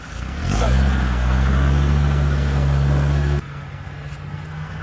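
Land Rover Discovery Td5's five-cylinder turbodiesel revving up twice and held at high revs for about three seconds. It then drops suddenly to a lower, quieter steady engine note.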